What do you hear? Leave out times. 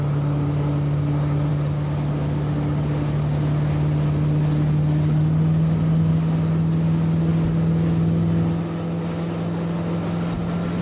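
Centurion Typhoon wakeboard boat's inboard engine running steadily at speed while towing a wakeboarder.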